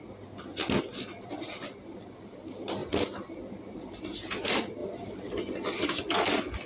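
Handling noise near the microphone: several short, sharp clicks and knocks at irregular intervals, with faint room tone between them.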